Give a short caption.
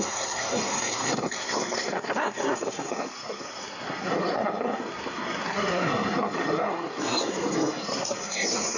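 A diesel-hauled freight train running slowly, its wagons knocking and clanking, over a steady engine note.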